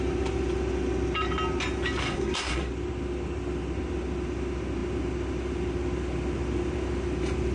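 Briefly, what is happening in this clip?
Water-well drilling rig's engine running steadily, with sharp metal clanks of wrenches and tongs striking the steel drill pipe at the rig table.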